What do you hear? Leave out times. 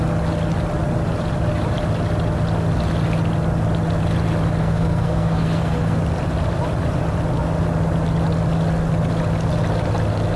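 Boat motor running at a steady hum as the boat moves along, with wind and water noise on the microphone.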